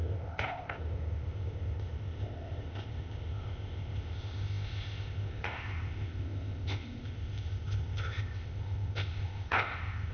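Metal engine parts and hand tools knocking and clinking as a cylinder head is stripped, with sharp knocks about half a second in, about five and a half seconds in and, loudest, about nine and a half seconds in, over a steady low hum.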